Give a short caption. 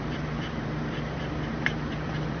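Cotton swab scrubbing an alcohol-wetted circuit board where leaking capacitors have been removed: faint scratchy rubbing strokes over a steady low hum.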